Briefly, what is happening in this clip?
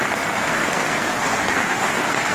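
Muddy floodwater rushing down a street as a fast torrent: a steady, unbroken rush of moving water.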